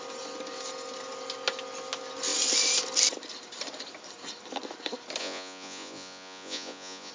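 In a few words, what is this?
knife, deep fryer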